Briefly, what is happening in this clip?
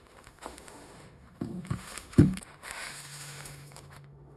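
Plastic packaging crinkling and rustling against foam as a keyboard in its plastic bag is handled and drawn out of its box.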